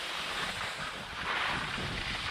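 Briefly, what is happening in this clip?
Wind buffeting the microphone of a ski-mounted action camera during a downhill run, with the hiss of skis scraping over packed snow swelling and fading in repeated waves as the skier turns.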